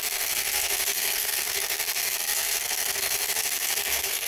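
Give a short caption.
Electric sewing machine stitching steadily at a fast, even rate.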